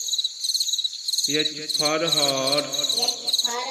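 Crickets chirping in a steady, evenly pulsing rhythm. About one and a half seconds in, a long, wavering, voice-like call rises over them and lasts about two seconds.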